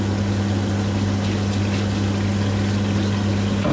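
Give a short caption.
Curry sauce simmering and bubbling in a pot on a gas hob, over a steady low hum.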